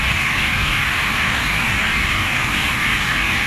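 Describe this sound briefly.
Small stream bubbling and flowing, a steady rush of running water with no change throughout.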